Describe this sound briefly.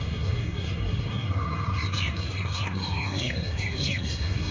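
Birds chirping in quick clusters of short, high notes, with a few longer falling whistled calls now and then, over a steady low hum.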